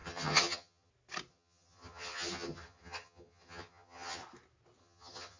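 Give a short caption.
A series of short rustling and handling noises in a small room, a few in a row with gaps between.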